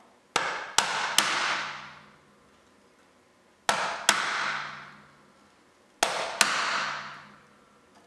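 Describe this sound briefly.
Brass-headed mallet striking a bench chisel held upright in a knife line in hardwood, chopping down the wall of a stopped groove.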